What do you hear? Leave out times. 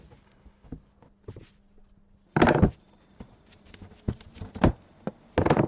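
Old rusty steel spoked tricycle wheel being stripped. A screwdriver prying the rubber tyre off the rim and hands pulling it free make irregular knocks, clicks and scrapes of metal and rubber against the bench.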